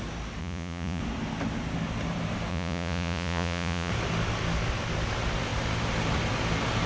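Vintage central air conditioner condensing unit running: a steady hum of the compressor and condenser fan, with a low multi-tone drone and even airflow noise.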